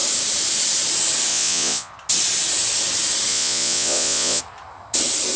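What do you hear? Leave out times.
Small compressed-air spray gun spraying primer.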